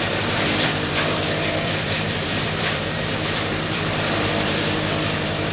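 Steady low hum under a constant hiss, with a few faint soft scrapes about one to three seconds in.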